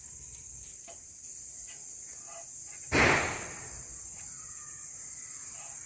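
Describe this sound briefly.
Crickets chirring steadily in a high, unbroken band.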